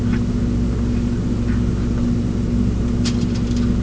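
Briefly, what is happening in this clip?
A steady low machine hum, with scattered clicks and clinks of kitchen tongs and a glass baking dish being handled.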